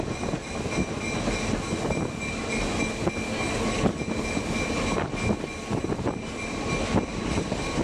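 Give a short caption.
Train in motion heard from on board: steady wheel-and-rail rumble with sharp clicks as the wheels cross rail joints.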